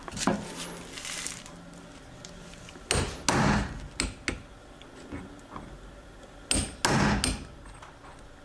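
Hammer blows setting the soft lead weight of a plastic cage fishing feeder seated on a steel socket, flaring its lead skirt to lock it in place. One light tap, then two bunches of three or four sharp strikes a few seconds apart.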